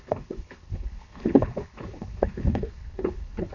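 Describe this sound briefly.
Small waves lapping and slapping irregularly against the rubber tube of an inflatable boat, in uneven low gurgling surges.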